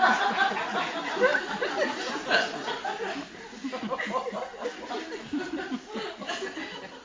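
Several people laughing and chuckling together, with some murmuring, the laughter dying down about halfway through.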